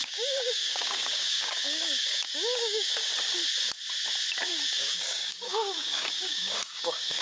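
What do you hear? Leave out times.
Forest ambience: a steady high insect drone under many short, overlapping rising-and-falling animal calls.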